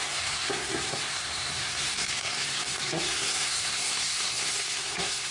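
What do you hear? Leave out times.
Duck pieces sizzling in a hot nonstick wok as they are dry-toasted and browned, the liquid they gave off already poured away. A spatula turns them.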